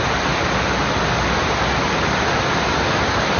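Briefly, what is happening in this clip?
Steady rush of water from a wide waterfall and the shallow river sheeting over bedrock, a full, bright hiss.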